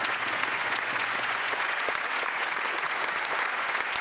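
A large audience of hundreds clapping together, a dense, steady applause.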